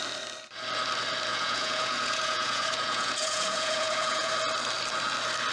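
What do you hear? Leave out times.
Bolex magnetic film striper running, drawing Super 8 film through its rollers as it lays down a magnetic sound stripe: a steady mechanical whirr with a constant whine.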